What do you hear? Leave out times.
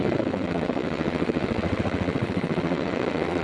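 Kamov Ka-32 coaxial-rotor helicopter flying low overhead: a steady thrum from its two stacked rotors with a faint high whine from its turboshaft engines.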